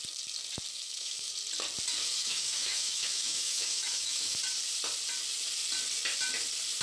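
Sliced onions sizzling in hot oil and ghee with whole spices in a pressure cooker, as a spatula stirs them, scraping and knocking against the pot. The sizzle grows louder about one and a half seconds in.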